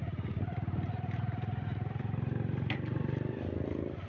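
Motorcycle engine running at low road speed close by, its sound dropping away about three and a half seconds in. A brief high rising chirp about two and a half seconds in.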